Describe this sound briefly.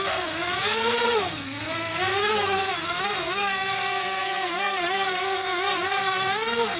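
DJI Spark mini drone's propellers whining steadily, the pitch wavering up and down all the time as the motors change speed to manoeuvre.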